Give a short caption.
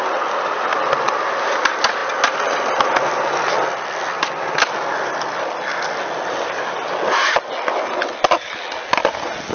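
Skateboard wheels rolling on a concrete skatepark surface, a steady grinding hiss, broken by many sharp clacks as the board is popped, landed and knocked against the ground and ledges.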